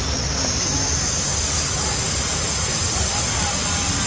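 Steady outdoor background: a low rumble with a faint high insect hiss, and no clear monkey calls.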